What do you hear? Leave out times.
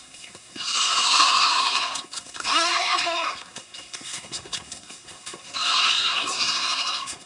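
Zwartbles lambs bleating for their bottles at feeding time.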